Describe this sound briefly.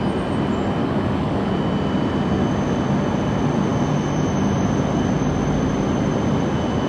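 Steady hum and rumble of a shinkansen station platform as an E6-series Komachi train creeps in from a distance.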